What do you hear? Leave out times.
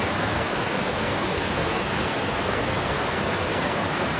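Waterfall cascading over broad stepped travertine rock ledges: a steady, loud rush of falling water.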